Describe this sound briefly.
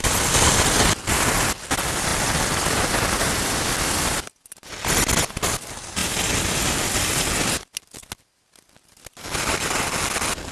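Cordless Dremel rotary tool cutting a hole into a lamp base. First come scattered small clicks and knocks of handling.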